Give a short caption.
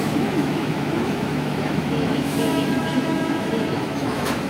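Passenger train coaches rolling slowly past along a station platform, a steady rumble of wheels on the rails.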